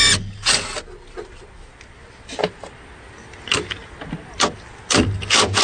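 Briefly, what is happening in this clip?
Cordless impact wrench hammering in short on-and-off bursts as it runs out the E14 bolts on the front strut's upper mount.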